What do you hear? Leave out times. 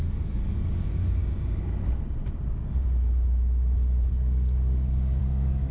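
Vehicle engine and road rumble heard from inside the cab while driving, a heavy steady low drone with the engine note rising and falling as the vehicle speeds up and slows.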